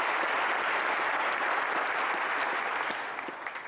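Audience applauding steadily, the clapping thinning out and fading near the end.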